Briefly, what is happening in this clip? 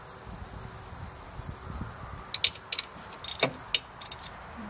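Metal tool clinking and clicking against a terminal nut on a golf cart motor as the nut is tightened.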